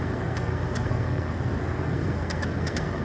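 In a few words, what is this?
hummingbird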